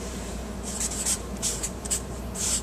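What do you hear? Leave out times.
Felt-tip marker writing on paper.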